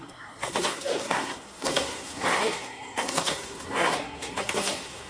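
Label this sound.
packing machine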